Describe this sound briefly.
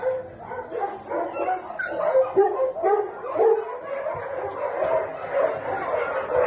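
Many kennelled dogs barking and yapping at once, a dense continuous chorus of overlapping barks.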